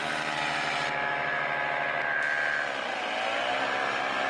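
Paramotor's engine and propeller running steadily overhead as the powered paraglider flies past. Its pitch sags briefly about three seconds in, then rises again.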